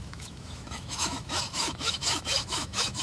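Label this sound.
hoof rasp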